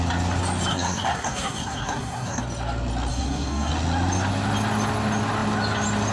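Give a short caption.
Caterpillar D6R XL bulldozer's diesel engine running hard.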